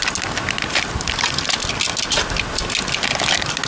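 Thin plastic bag crinkling as a hand takes flour out of it, with scattered light clicks and crackles.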